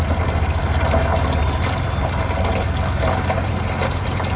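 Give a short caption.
Water being poured slowly and steadily from a tilted bucket into another bucket: the clear water decanted off the top of paint wastewater, leaving the settled paint sludge behind.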